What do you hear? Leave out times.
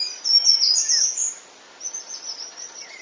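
Wild songbird singing.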